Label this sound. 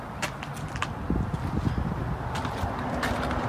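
footsteps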